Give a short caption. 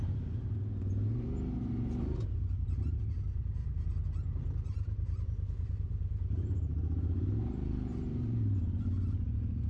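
Side-by-side UTV engine running on a trail ride.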